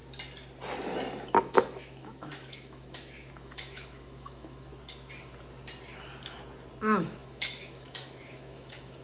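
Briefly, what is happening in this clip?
Metal fork clinking and scraping against a ceramic plate, in scattered small clicks.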